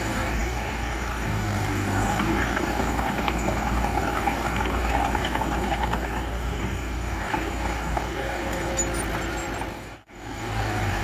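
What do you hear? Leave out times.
Diesel engine of earthmoving machinery running steadily at a low, even pace.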